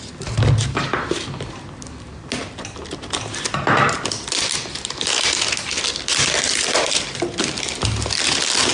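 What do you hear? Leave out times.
Irregular crinkling and rustling handling noises, broken by scattered sharp clicks and light knocks.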